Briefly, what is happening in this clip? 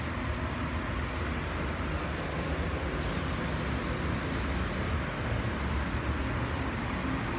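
Paint booth ventilation fans running with a steady rushing drone.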